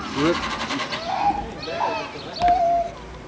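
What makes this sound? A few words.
voice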